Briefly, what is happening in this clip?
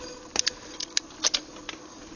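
Mountain bike rolling over a rocky dirt trail: chain and frame rattling and clinking.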